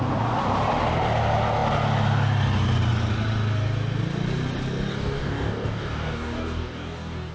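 A motor vehicle passing by, its engine sound swelling to a peak about two seconds in, then slowly fading.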